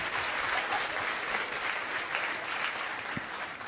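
Audience applauding, the clapping slowly dying away toward the end.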